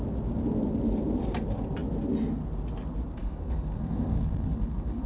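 Wind buffeting the camera's microphone: a loud, uneven low rumble, with a couple of faint clicks about one and a half seconds in.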